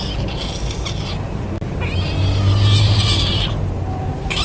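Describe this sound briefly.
A wet tabby kitten meowing while it is towel-dried after a bath.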